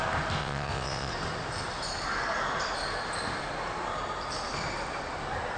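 Basketball game in a large sports hall: the ball bouncing on the wooden court with dull repeated thumps, mixed with short high squeaks and faint players' voices.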